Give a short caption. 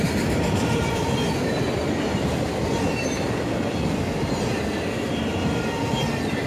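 A Florida East Coast freight train's hopper cars passing close by at speed: a steady, loud rumble and clatter of steel wheels on the rail.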